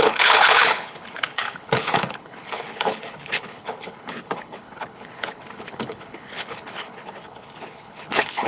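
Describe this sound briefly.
Scattered small clicks, taps and rattles of metal and plastic as a hand fits the positive cable onto a car's 12-volt battery terminal.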